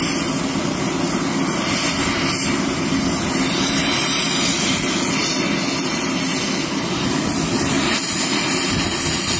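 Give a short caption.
Jet engines running steadily: a constant rush with a thin high whine on top.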